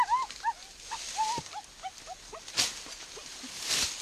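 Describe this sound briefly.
Small beagle-type hunting dogs yipping and whining excitedly in quick short calls as they nose at the ground in the brush.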